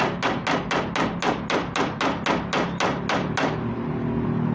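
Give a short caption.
Claw hammer striking a nail driven through a plastic bottle cap into a corrugated PVC roofing sheet. There are a few taps first.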